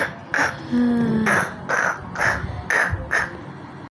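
A person's short, breathy vocal sounds, coming about twice a second, with a brief hummed tone about a second in.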